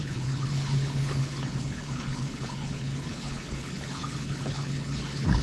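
Indoor room tone: a steady low hum over a background hiss, with a short falling whoosh near the end.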